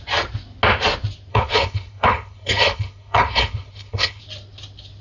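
Kitchen knife chopping green onions on a bamboo cutting board: about a dozen sharp, uneven strokes, roughly two a second, that stop a little after four seconds in.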